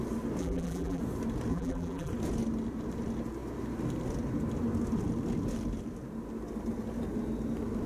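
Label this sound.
car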